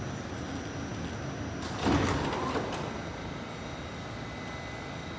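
New York City subway car at a station: a steady rumble from the train, with a louder burst about one and a half seconds in as the car's sliding doors open, then a slightly lower steady hum.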